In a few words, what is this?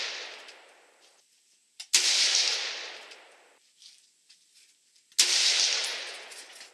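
rifle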